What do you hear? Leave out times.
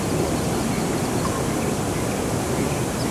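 Steady low rushing outdoor background noise.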